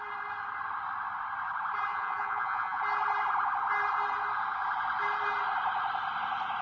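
Emergency vehicle siren going by on the street in a rapid warbling yelp, with several short horn blasts in the middle. It grows louder to a peak around halfway through and then begins to fade.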